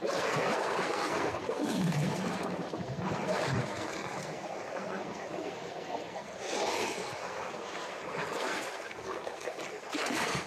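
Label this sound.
sea waves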